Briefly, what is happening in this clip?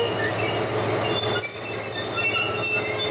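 Shrill metal-on-metal squealing, several high tones wavering on and off, as the turntable swings the ACL 501 streamlined diesel locomotive around, over the steady low hum of the locomotive's diesel engines idling.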